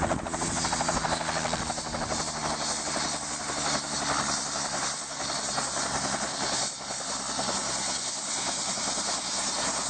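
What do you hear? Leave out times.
Bell JetRanger helicopter hovering close by, its turbine and two-bladed rotor running loudly and steadily.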